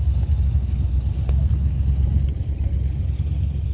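Wind buffeting the microphone: a steady low rumble that flickers in level, with a few faint ticks over it.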